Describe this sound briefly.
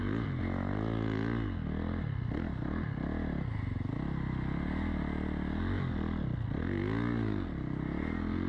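Timbersled snowbike's engine revving up and down, close up.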